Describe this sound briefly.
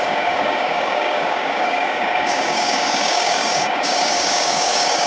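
Homemade wood lathe running with a turning chisel scraping the spinning wooden piece: a steady rasping over the lathe's constant hum.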